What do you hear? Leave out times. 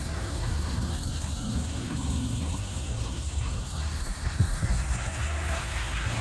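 Small garden-pond waterfall splashing steadily into a koi pond.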